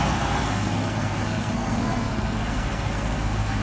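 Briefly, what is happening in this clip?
Heavy truck diesel engine idling steadily, a low even hum.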